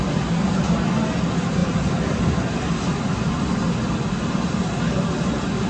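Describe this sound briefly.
Glassblowing furnace and glory hole running with a steady, even rumble that does not change.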